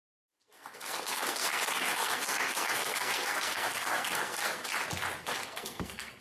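Audience applauding at the end of a talk. The clapping starts about half a second in and fades out near the end.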